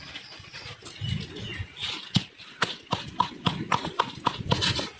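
Stone pestle pounding dried red chillies in a stone mortar: sharp knocks with a short ring, about three to four a second, starting about two seconds in.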